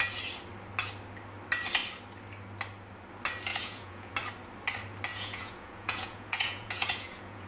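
Metal spoon clinking and scraping against a stainless steel bowl, about twice a second, as chunks of liver are mixed into yogurt.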